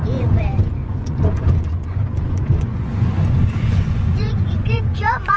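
Steady low rumble of a car heard from inside the cabin, with a few small clicks and a voice briefly near the end.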